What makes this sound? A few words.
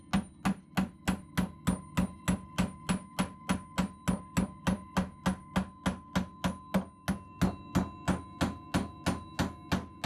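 hammer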